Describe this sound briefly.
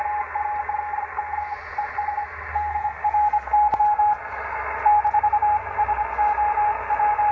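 Morse code on an Icom IC-725 transceiver in CW mode. First an incoming signal is heard as a keyed beep over receiver hiss.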